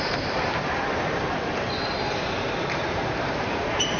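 Steady hall noise with a few faint ticks, then near the end a sharp double click of a celluloid table tennis ball being struck on the serve and bouncing on the table.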